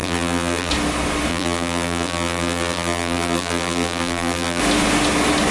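Air fryer running as it preheats: a steady fan hum with a constant tone, slowly growing louder, and faint light ticks about twice a second.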